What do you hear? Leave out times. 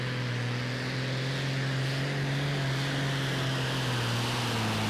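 Minneapolis-Moline hot farm pulling tractor's diesel engine running flat out under load as it drags the weight-transfer sled, black smoke at the stack.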